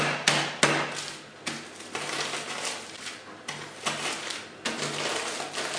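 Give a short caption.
Wooden rolling pin beating Oreo cookies inside a plastic freezer bag on a table to crush them into crumbs.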